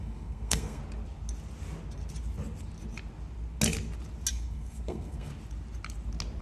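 Scattered sharp metallic clicks and taps of small hand tools working the handguard clamp bolt and lever of an AR-15-type carbine, the loudest about half a second in and about three and a half seconds in, over a faint low hum.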